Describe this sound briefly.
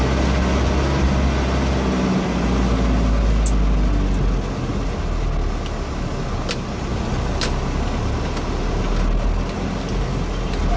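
Engine and road noise heard from inside a moving vehicle in city traffic: a steady low rumble.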